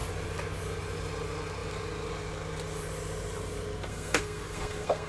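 Pages of a glossy booklet being handled and turned, with soft paper rustles and a couple of short clicks in the second half, over a steady low hum.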